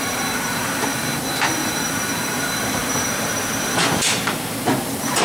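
Kitamura Mycenter 2 vertical machining center traversing its table along the X axis, with a steady machine hum and a faint high whine. One knock comes a little under one and a half seconds in, and a burst of clunks with a scraping rattle from the telescoping steel way covers comes from about three and a half seconds in, as a way cover catches and sticks.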